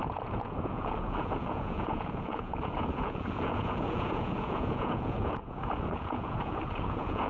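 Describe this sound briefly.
Wind buffeting the microphone over the rush and splash of bow spray from a Topper Topaz dinghy moving at about 12 km/h through choppy water, with many small crackles.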